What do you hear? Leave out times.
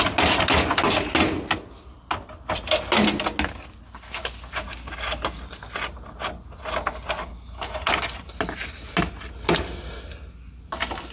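Clicks and knocks of a 10 mm socket tool working the screws out of a Jeep Wrangler JK's plastic inner front fender.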